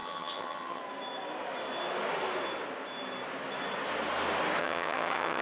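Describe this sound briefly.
Street traffic: a car drives past close by.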